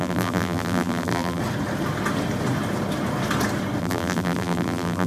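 Smeg SA663X dishwasher in its main wash: running steadily, with water spraying and splashing inside the tub.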